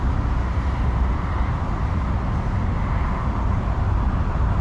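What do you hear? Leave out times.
Steady outdoor background noise: a low rumble with a soft hiss above it and no distinct events.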